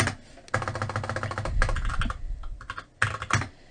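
Typing on a computer keyboard: a quick run of keystrokes, then a few separate key presses in the second half.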